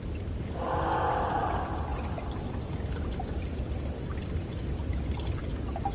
Forêt d'Éperlecques, France - Corbeaux D'Eperlecques
Corbeaux dans clairière forêt d'Eperlecques, en hiver.
11 February, ~18:00